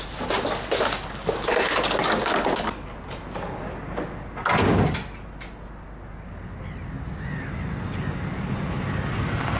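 A run of footsteps and small knocks, then a door slammed shut about four and a half seconds in. After that a faint noise grows steadily louder as a car approaches on a dirt track.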